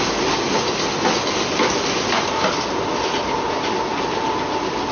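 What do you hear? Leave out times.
A bicycle wheel being spun up.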